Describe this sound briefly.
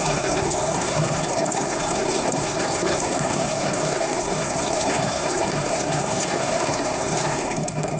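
Water spraying from a kitchen faucet's shower-style spray head and splashing into a steel sink, a steady hiss.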